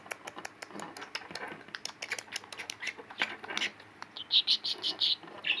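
Yellow budgerigar pecking at a metal hair claw clip: a fast, irregular run of sharp beak clicks and taps, with a few short high chirps about four and a half seconds in and again near the end.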